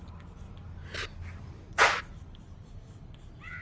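Chalk writing on a blackboard: faint taps and strokes, with two short sharp noises, the louder about two seconds in.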